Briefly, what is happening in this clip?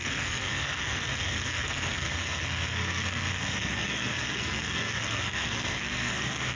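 Flux-core wire-feed arc welding on rusty, uncleaned steel with a Titanium Easy Flux 125 welder: the arc crackles and sizzles steadily and unbroken.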